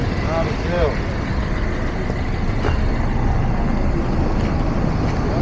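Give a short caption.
Cars passing on a busy city street, a steady traffic noise with a low rumble, with people's voices in the background.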